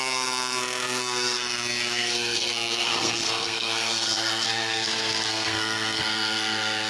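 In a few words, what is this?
electric pump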